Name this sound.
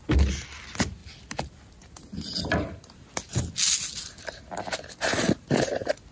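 thuds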